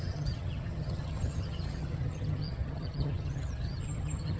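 Wind buffeting the microphone in an uneven low rumble, with small birds giving short high chirps over it, several in a cluster about two and a half seconds in.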